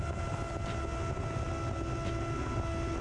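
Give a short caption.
Small FPV drone's electric motor and propeller whining at a steady pitch, recorded on board, with heavy wind rushing over the microphone.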